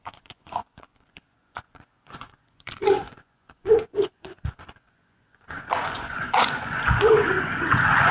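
Footsteps scuffing and crunching on gritty asphalt, in irregular short crunches. About six seconds in, a steady rushing noise with a low hum starts and grows steadily louder.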